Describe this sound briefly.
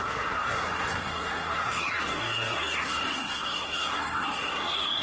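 A mix of caged poultry and other birds calling: clucking and short chirps from chickens, turkeys and smaller birds overlapping, over a steady low hum.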